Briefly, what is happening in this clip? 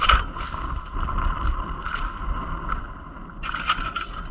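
Hand-cranked ice auger boring through sea ice, its blades grinding and scraping steadily.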